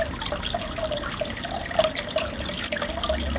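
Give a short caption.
Aquarium water bubbling and trickling steadily, with a dense patter of small bubble pops and splashes.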